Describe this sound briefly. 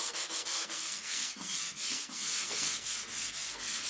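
Wooden drawer being sanded by hand with 150-grit sandpaper before shellacking. It starts as quick back-and-forth scratchy strokes that merge into a steady rasp.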